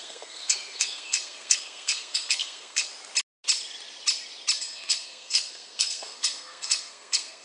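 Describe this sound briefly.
Great spotted woodpecker nestling calling from its nest hole.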